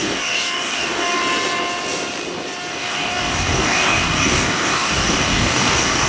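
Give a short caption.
Align T-Rex 760 electric RC helicopter in flight: a whining motor and rotor tone that rises and falls in pitch as it manoeuvres, with gusts of wind rumbling on the microphone.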